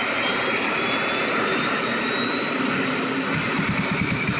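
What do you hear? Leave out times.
Pirna GT028 gas turbine spooling up during start-up: a rising whine over a low pulsing rumble.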